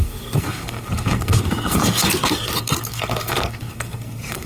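A card collection box's packaging being handled and opened: crinkling and tearing with a string of light knocks and clicks, bunched from about a second in until near the end.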